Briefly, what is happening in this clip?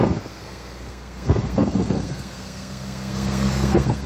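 Steady low rumble of a car on the move, heard from inside the cabin.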